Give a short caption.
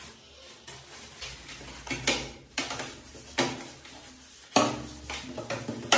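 A stiff brush scrubbing the soapy steel case of an old HCL desktop PC, bristles scraping over the sheet-metal chassis. Scattered knocks and clinks come as the case is handled.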